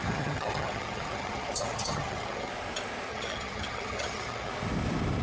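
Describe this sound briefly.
A spatula clinks against a frying pan during stir-frying.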